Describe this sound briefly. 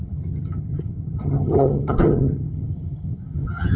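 Sharp knocks and clicks from handling the compartment doors and lids of a truck's utility body.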